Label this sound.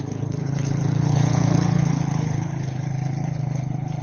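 truck engine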